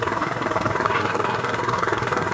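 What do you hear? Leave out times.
Inboard engine of a motorized outrigger boat (bangka) running steadily under way, an even, unchanging note with the hiss of water and wind over it.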